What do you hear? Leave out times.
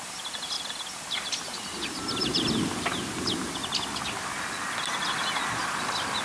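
Small birds chirping in short repeated trills over a steady outdoor hiss.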